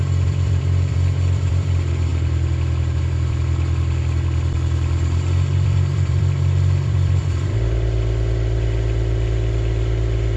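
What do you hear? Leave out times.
The engine and hydraulics of a Skylift Mini-Derrick tracked digger derrick running steadily, its note stepping down and back up several times as the boom is raised under hydraulic load.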